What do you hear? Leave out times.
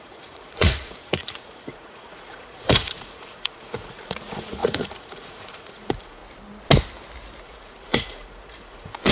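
Axe chopping into a dry, dead fallen log: about nine sharp single chops at uneven intervals, the last few softer.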